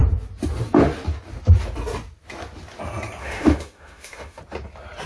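Hammer blows nailing metal shower-pan netting to a shower curb: four sharp strikes at uneven spacing, the first two the loudest, with lighter knocks and rustling of the mesh between them.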